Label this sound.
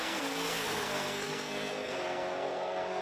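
car engine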